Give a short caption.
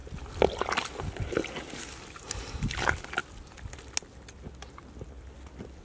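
A hand and arm groping in a muddy, water-filled hole.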